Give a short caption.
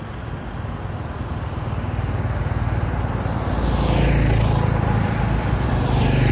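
Two road vehicles passing close by one after the other.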